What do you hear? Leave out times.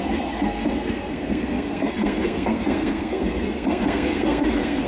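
Nishitetsu 3000 series electric train pulling out and gathering speed past the platform.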